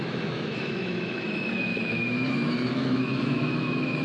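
A pack of Formula 4 single-seater race cars passing at speed, several high-revving engines running together in a loud, continuous note. The pitches overlap, with one engine note rising about halfway through.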